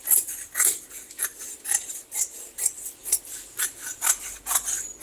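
Tailor's scissors cutting through skirt fabric in a steady run of short snips, about two a second.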